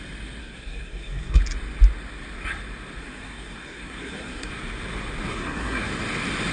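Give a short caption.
Surf washing over a rocky shore with wind rushing over the microphone.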